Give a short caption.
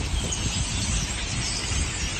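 Large flock of European starlings on the ground, a dense, continuous chatter of many overlapping calls.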